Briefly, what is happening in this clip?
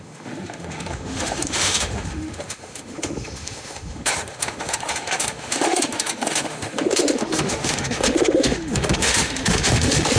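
Young racing pigeons cooing and clattering their wings as they burst out of their transport crates and take off.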